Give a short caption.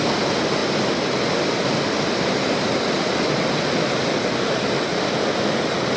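Mountain stream rushing down a rocky chute in small whitewater rapids: a steady, unbroken rush of water.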